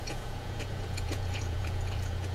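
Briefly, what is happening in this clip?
A person chewing a mouthful of cheese-filled rice ball with mouth closed.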